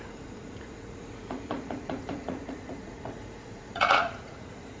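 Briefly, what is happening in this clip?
A spatula stirring a thick curry in a nonstick pot.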